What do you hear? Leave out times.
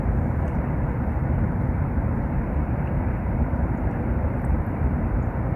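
Steady, low outdoor rumble with no distinct events.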